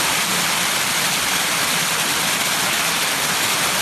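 A woodland stream rushing steadily over rocks.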